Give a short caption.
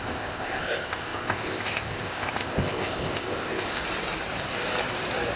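Indistinct voices over a steady outdoor background noise, with wind on the microphone.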